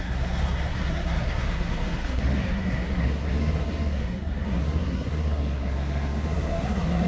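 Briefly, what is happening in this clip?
Harley-Davidson Road Glide's Milwaukee-Eight V-twin running loud on a chassis dynamometer during baseline power runs, its pitch rising in several revving pulls and settling back between them.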